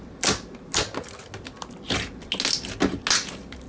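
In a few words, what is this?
slime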